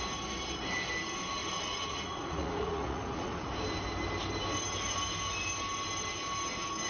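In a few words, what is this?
train wheels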